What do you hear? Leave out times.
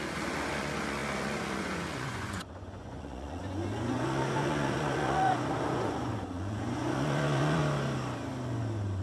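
Diesel engine revved up and down over and over.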